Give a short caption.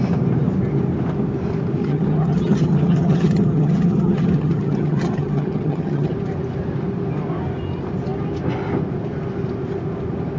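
Cabin noise of an Airbus A330-200 taxiing, heard from a window seat over the wing: a steady jet-engine hum with a constant whine.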